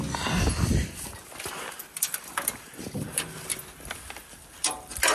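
Sheet-steel blade-wheel cover of a homemade bandsaw mill being opened: a loud metal clang that rings for about a second, then a few light knocks, and another ringing clang near the end.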